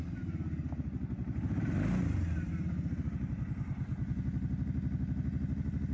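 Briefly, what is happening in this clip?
650 quad bike engine revving up and down as it spins tight circles on loose dirt.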